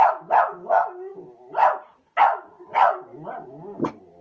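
A dog barking repeatedly, about seven sharp barks in four seconds, stopping about four seconds in.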